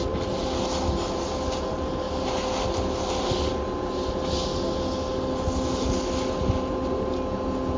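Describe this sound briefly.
Concrete mixer truck running steadily, a constant engine hum with a steady whine, while rakes and a screed scrape through wet concrete now and then.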